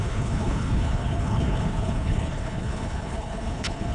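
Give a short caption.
Camera drone's motors spinning up for take-off.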